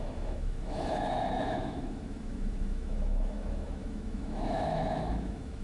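A woman's quiet, slow yoga breathing: two long breaths about four seconds apart, each lasting about a second.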